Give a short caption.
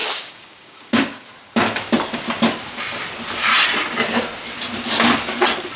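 Lumps of charcoal clinking and knocking against each other and a metal bucket as they are taken out and stacked one by one onto glowing embers in a sunken irori hearth. The clinks are sharp, hard and irregular.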